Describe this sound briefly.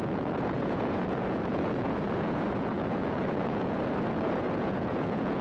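Mooney M20C's four-cylinder Lycoming engine and propeller in level cruise flight, a loud steady drone mixed with heavy wind rush on the microphone.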